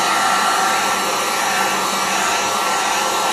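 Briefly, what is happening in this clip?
Handheld heat gun running continuously, its fan blowing hot air to dry wet acrylic paint: a steady whirring rush of air with an even motor hum.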